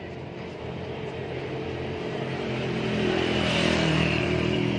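An engine running steadily, growing louder to a peak about four seconds in, then easing off slightly.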